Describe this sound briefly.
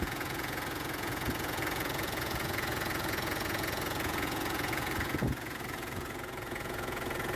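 Mitsubishi Kuda diesel engine idling steadily, heard from the open engine bay.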